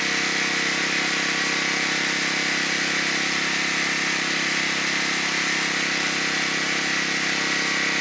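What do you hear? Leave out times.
A small engine running steadily.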